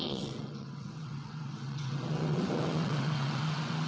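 A motor vehicle engine running, a steady low hum that grows louder in the second half.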